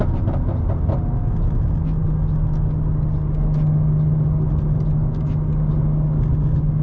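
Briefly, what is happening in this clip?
BMW M3 (G80) running at a steady cruise, heard from inside the cabin: a low, even drone from its S58 twin-turbo straight-six together with tyre and road rumble.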